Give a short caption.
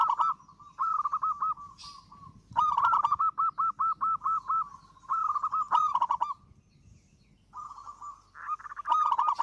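Zebra dove (perkutut) singing.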